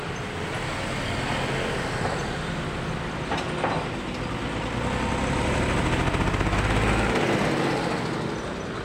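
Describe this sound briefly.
Road traffic passing close by.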